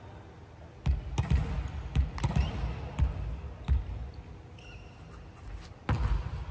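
A volleyball thumping on a wooden gym floor several times, then one hard hand strike on the ball about six seconds in as it is served.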